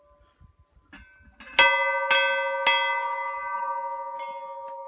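Hindu temple bell struck three times in quick succession, just under two seconds in, each strike clanging and leaving a long ring that slowly dies away. The fading ring of an earlier strike is still heard at the start.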